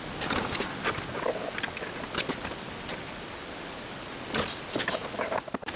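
Scattered small clicks and taps of hands working wires, solder and a soldering iron on a workbench, in clusters with short quiet gaps between them.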